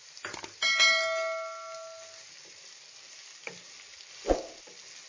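Chicken pieces, onions and freshly added garlic paste sizzling as they fry in butter in a pan, with a spatula stirring and knocking against the pan a few times. About half a second in, a metal object strikes and rings briefly, fading over a second or so.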